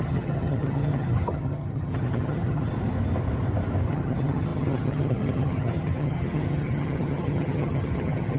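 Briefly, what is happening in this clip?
Miniature railway locomotive's horn sounding the long-long-short-long crossing signal, a two-note chord.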